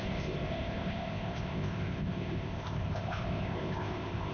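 Docklands Light Railway train pulling out of a station, heard from inside: a steady rumble of wheels on the rails with a steady running hum, and a single knock about two seconds in.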